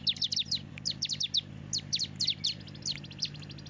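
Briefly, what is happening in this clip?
Bar-winged prinia (ciblek) singing.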